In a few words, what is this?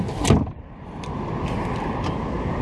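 car trunk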